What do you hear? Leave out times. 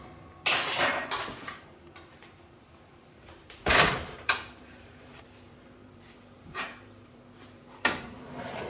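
Stainless steel roasting pan being set onto an oven's wire rack and pushed in.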